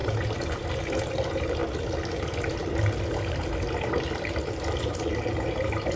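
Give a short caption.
Kitchen tap running steadily into a stainless steel sink while a stainless steel bowl is scrubbed with a soapy sponge, with faint clicks of the bowl being handled.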